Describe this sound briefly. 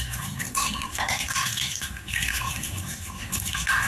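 Plastic spoon stirring goopy slime in a bowl: faint wet scraping and scattered light clicks.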